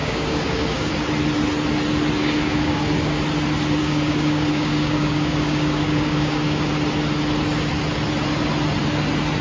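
Steady mechanical hum with two constant tones over an even hiss, like a fan running.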